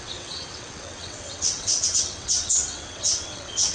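Scarlet-headed flowerpecker calling: a run of sharp, very high chip notes, several a second, beginning about one and a half seconds in, with a few fainter thin notes before.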